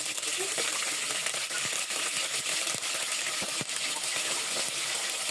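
Food sizzling as it fries, with a metal utensil stirring and clinking against the pan a few times.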